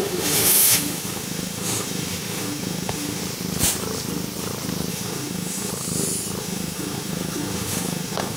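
Domestic cat purring faintly and steadily, close up, with a few small clicks: one about four seconds in and two near the end.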